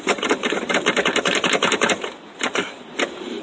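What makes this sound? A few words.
hand tools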